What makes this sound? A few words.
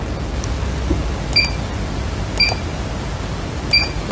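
touchscreen beep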